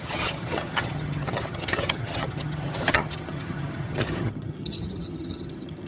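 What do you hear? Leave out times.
Close handling sounds: a stick of soft butter squeezed out of its paper wrapper into an enamel bowl, the wrapper crinkling and rustling in a dense run of irregular clicks and crackles.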